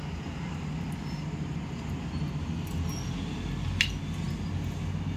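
Steady low background rumble, with a few light clicks from a plastic spoon smoothing thick paste in a steel bowl, the sharpest about three and a half seconds in.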